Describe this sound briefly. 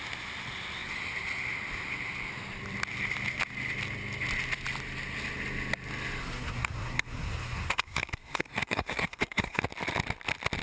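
Speedboat running fast, heard from a camera on the hull at the waterline: rushing, hissing spray off the hull and wind buffeting over a steady engine drone.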